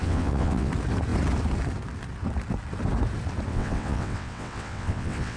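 Wind-driven rain beating on the walls of an MSR Access 2 tent, heard from inside, as a dense steady rush with sharp snaps scattered through it.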